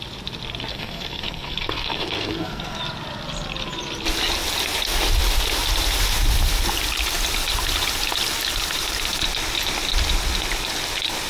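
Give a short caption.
Chicken pakoda pieces deep-frying in hot oil: a steady sizzle dense with fine crackles.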